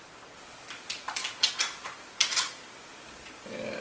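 Small clicks and crinkles of batteries and their packaging being handled while unboxing. A quick run of them starts about a second in and lasts under two seconds.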